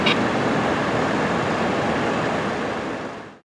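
Steady street noise with a low engine hum from vehicles, fading out near the end.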